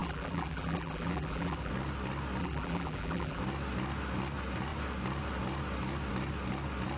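Diesel engine of a mini pulling tractor idling steadily with an even low beat, still cold and freshly started.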